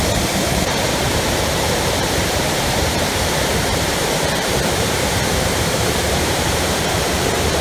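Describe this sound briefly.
Cascades of the Ouzoud Falls pouring over rock ledges into a pool: a steady, unbroken rush of falling water.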